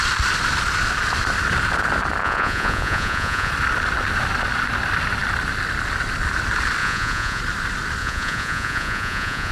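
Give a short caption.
Steady rush of skis sliding over groomed piste snow, mixed with wind on a helmet-mounted camera's microphone.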